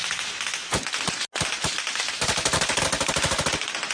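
Rifle gunfire: a few scattered shots, then past the middle a rapid burst of automatic fire, many shots a second for about a second and a half.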